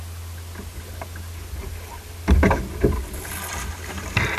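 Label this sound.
fish splashing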